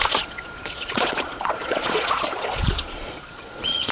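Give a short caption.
Knocks and clatter on a boat with water sloshing around it.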